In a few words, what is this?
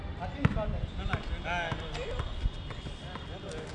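basketball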